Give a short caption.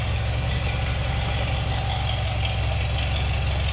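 An engine idling steadily: a low, even rumble with a fast regular pulse.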